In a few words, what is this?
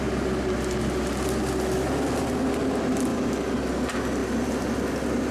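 excavator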